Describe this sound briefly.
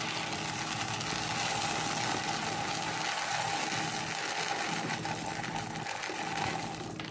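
Frozen elderberries pouring out of a plastic bowl into a gallon Ziploc bag: a steady rattling patter of small hard berries sliding and dropping onto the plastic.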